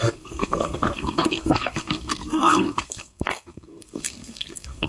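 Close-miked mouth sounds of someone chewing a mouthful of spicy creamy noodles: dense wet smacking and clicking, quieter in the second half, with one sharp click about three and a half seconds in.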